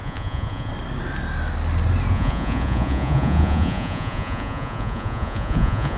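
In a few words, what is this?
truck engine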